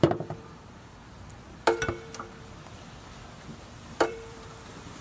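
Spoon clinking against bowls three times while tamarind fish sauce is ladled into small serving bowls, each clink ringing briefly.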